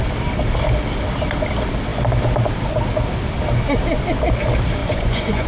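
Kayak paddling on calm water: faint paddle strokes with small splashes, drips and light knocks, over a low steady rumble.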